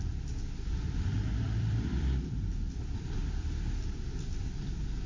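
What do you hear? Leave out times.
A small motorboat's engine running steadily as the boat travels, with a loud low rumble throughout.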